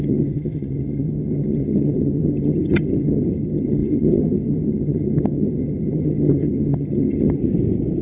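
Mountain bike descending a dirt forest trail at speed: a heavy, steady rumble of wind buffeting and tyre noise on the camera microphone. Sharp knocks and rattles come from the bike over bumps, the sharpest about three seconds in, with lighter ones later.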